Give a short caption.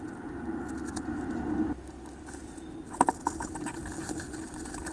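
Great tit moving about inside a wooden nest box, its claws scratching and clicking on the wood.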